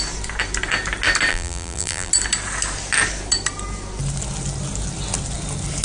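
A steel spoon clinks lightly and irregularly against a glass bowl as fresh cream is scooped out. Near the end comes a quick run of louder metallic knocks as the spoon hits the cooking pan.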